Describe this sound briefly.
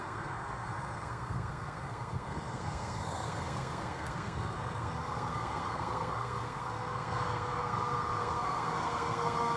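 Fire engine approaching, its engine and tyre noise slowly growing louder.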